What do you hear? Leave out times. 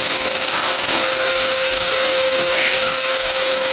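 Silvercrest SHAZ 22.2 C3 cordless stick vacuum running in normal mode over a tiled floor: a steady rushing hiss with a constant motor whine.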